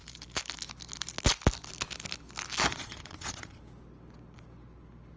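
A foil Wacky Packages sticker pack wrapper being torn open and crinkled by hand: a dense crackling for about three and a half seconds, loudest near the middle, then it stops.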